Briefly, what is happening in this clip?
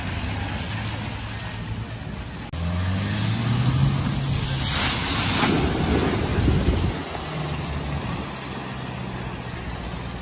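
A van's engine running steadily.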